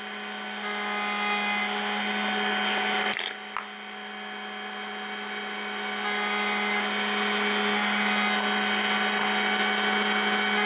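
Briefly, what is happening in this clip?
Bosch 1617 EVS router mounted in a router table starts up suddenly and runs at a steady pitch, chamfering the edges of small hardwood coaster pieces as they are fed by hand along the fence.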